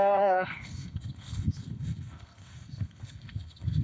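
A man's voice for a moment at the start, then soft, irregular footfalls and rustling of someone walking through a rice paddy. Faint high chirps come in near the end.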